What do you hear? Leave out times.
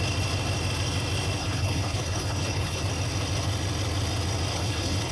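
Supercharged 5.7 Hemi V8 of a Ram 1500 idling steadily and loudly, exhausting through freshly fitted long-tube headers with the rest of the exhaust system not yet installed.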